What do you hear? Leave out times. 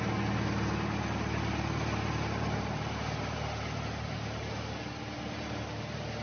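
Wood chipping and hammer mill machinery running with a steady, heavy mechanical hum.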